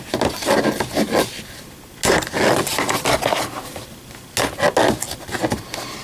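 Crinkly plastic packaging and a plastic DVD case being handled: irregular crackles, rustles and clicks in three short bursts.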